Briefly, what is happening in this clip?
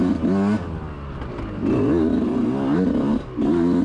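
Enduro dirt bike engine revving up and easing off over and over, its pitch swinging up and down with constant throttle changes, with several brief drops where the throttle is shut off.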